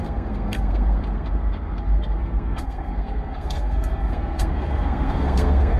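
Chewing with the mouth closed, with a few scattered short clicks and taps, over a steady low rumble of vehicle noise.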